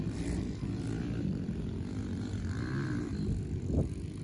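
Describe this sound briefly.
Kawasaki KLX110 pit bikes, small air-cooled four-stroke single-cylinder engines, racing around a dirt track. The engines rev up and back off over and over as the riders throttle through turns and over jumps.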